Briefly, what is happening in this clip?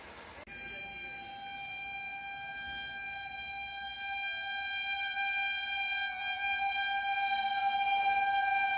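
Indian Railways express train running past at speed.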